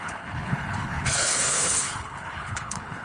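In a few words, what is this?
spray can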